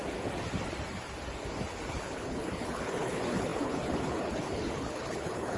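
Sea surf breaking and washing up a sandy beach: a steady rush of waves that swells slightly about halfway through.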